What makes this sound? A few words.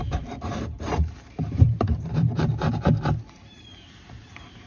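hive tool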